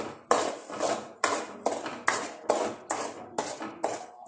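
A metal spoon scraping and knocking against an aluminium kadai, about two to three strokes a second, as ground green masala paste is stirred and fried in oil.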